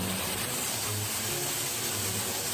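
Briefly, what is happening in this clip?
Plasma cutter cutting steel plate.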